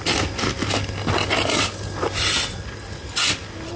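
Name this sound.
scraping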